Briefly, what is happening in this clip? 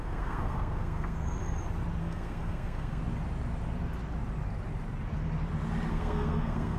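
Road traffic: a steady low hum of car engines.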